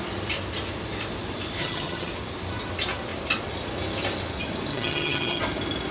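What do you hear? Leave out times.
Steady low rumble of street traffic, with scattered light ticks and rustles from small cut sticker pieces being handled.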